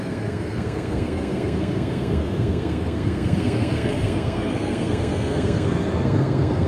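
A motor vehicle running: a steady low rumble that slowly grows louder.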